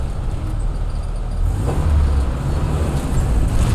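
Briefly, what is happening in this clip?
Minibus cabin noise heard from inside.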